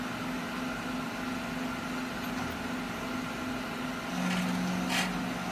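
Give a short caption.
Large-format inkjet printer running a print head cleaning cycle.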